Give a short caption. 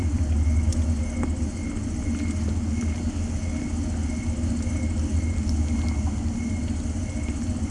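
Cat purring close to the microphone: a steady low rumble.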